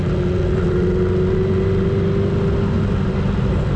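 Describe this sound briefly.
Honda sport motorcycle engine heard from an onboard camera.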